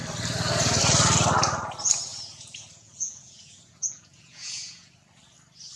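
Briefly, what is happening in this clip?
A motor vehicle passing.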